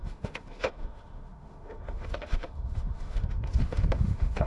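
Scattered clicks, taps and scrapes of a screwdriver working at the plastic retaining tabs of a cover under the car, over low rumbling handling noise that grows louder in the second half.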